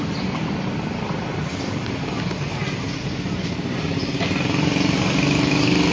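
A motor vehicle engine running steadily, growing louder from about halfway through as it approaches. A single sharp click sounds about one and a half seconds in.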